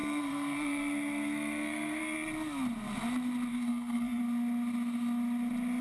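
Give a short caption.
Sport motorcycle's engine at high revs, heard from onboard with wind rushing past the microphone: a steady high engine note held for long stretches.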